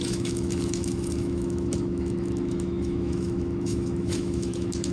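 Seed-bead necklaces and small metal jewelry pieces being handled on a paper towel: scattered faint clicks and rustles of beads, over a steady low hum.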